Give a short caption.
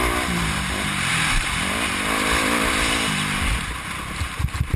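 Motocross bike engine heard from a helmet-mounted camera, revving up and dropping back over and over as the rider accelerates and shifts around the track.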